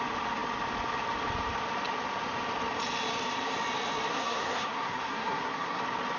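Ryobi belt and disc sander running with a steady motor whine. About two and a half seconds in, a Stanley plane iron is pressed to the sanding disc for about two seconds, a higher grinding hiss of steel being ground flat, then lifted off while the sander keeps running.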